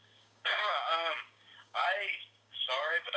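A man speaking, in three short stretches starting under a second in, over a steady low electrical hum.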